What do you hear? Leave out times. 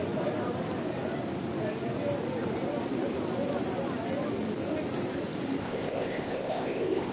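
Crowd chatter: many people talking at once in a continuous babble, no single voice standing out, with a steady high hiss underneath.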